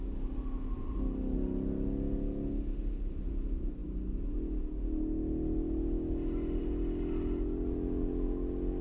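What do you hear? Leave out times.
2015 Mustang GT's 5.0-litre V8 heard from inside the cabin under hard driving, its pitch climbing under throttle and falling back sharply several times. A thin, wavering tire squeal comes in through the corners.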